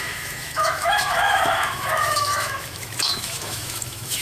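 A rooster crows once, a ragged call of about two seconds starting about a second in. A sharp knock follows near the three-second mark.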